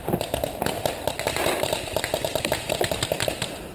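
Paintball marker firing a rapid string of shots, about seven a second, each a sharp pop. The string stops shortly before the end.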